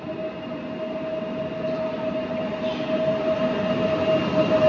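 PESA Dart electric multiple unit (PKP Intercity ED161) pulling into the platform, its rumble growing louder as the cars come alongside, with a steady whine over it.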